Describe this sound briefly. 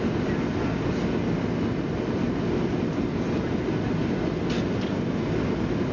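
Steady, deep cabin rumble inside a Boeing 737-700 on approach, heard from a seat over the wing: the CFM56-7 engines and the airflow over the fuselage and extended flaps.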